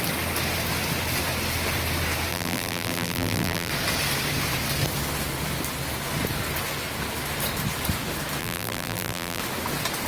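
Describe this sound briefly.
Heavy rain pouring and splashing steadily on a flooded street.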